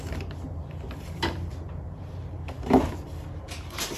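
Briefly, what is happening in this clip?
Soap-lubed 8-gauge power cable being pulled through a rubber firewall grommet: a couple of soft handling knocks.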